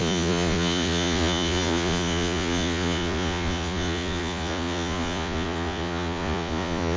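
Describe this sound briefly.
Canadian Pacific coal train's cars rolling steadily past: steel wheels rumbling on the rails with a constant clickety-clack over the track joints.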